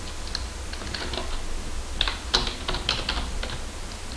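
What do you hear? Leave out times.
Computer keyboard being typed on: faint, irregular clicks of single keys and short runs of keystrokes as a word is typed and corrected.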